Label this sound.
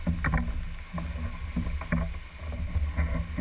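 whitewater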